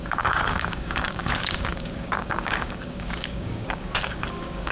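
A spoon scooping and tossing cooked tamarind rice with peanuts: soft scattered clicks and rustles of grains, the loudest cluster about half a second in, over a faint steady high whine.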